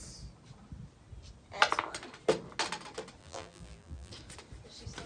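Short, quiet snatches of speech over a low, steady background rumble, with a brief hiss just after the start.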